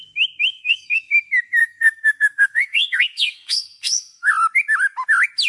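A white-rumped shama (murai batu) singing loudly. It opens with a quick run of about a dozen short slurred notes that step steadily down in pitch, then breaks into varied whistles sweeping up and down, with a brief pause near the end.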